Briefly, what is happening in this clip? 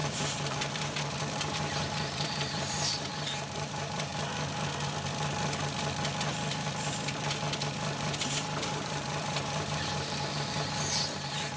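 Sala DFF2V spherical-part machining machine running steadily, a constant low hum and whine.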